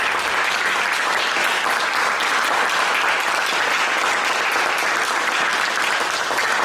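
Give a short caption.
Audience applauding, breaking out suddenly and holding a steady, dense clapping.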